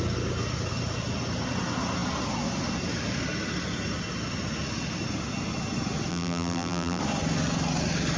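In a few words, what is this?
engine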